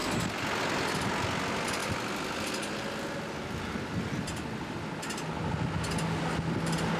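Steady engine and road-traffic noise from motor vehicles running close by, with an engine hum standing out for a while near the end.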